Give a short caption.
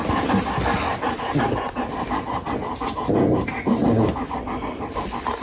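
A German Shepherd panting steadily, with a few short louder sounds breaking in now and then.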